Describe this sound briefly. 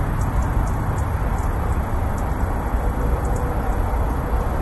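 Steady low outdoor background rumble.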